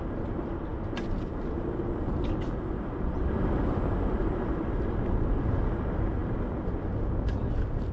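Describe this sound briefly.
Ninebot Max G30P electric kick scooter riding along a path: a steady rush of wind on the helmet-mounted camera's microphone and tyre rumble. A short rising whine from the hub motor comes in several times as it picks up speed, and the deck gives scattered clicks and knocks over bumps in the path.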